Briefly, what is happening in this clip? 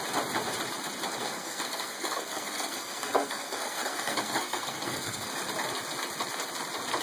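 Heavy rain with small hail falling on parked cars and the ground: a dense, steady hiss full of fine ticking impacts.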